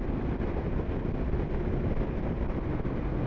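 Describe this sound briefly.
Motorcycle riding at steady speed: wind rushing over the microphone over the steady drone of a 2021 Aprilia Tuono V4's V4 engine through an SC Project SC1-R slip-on exhaust.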